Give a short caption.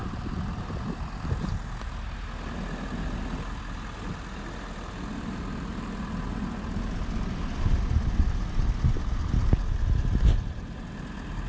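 Steady low vehicle drone.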